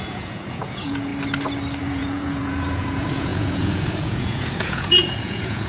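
Background ambience: a steady low rumble, with a faint hum through the middle and one brief high chirp about five seconds in.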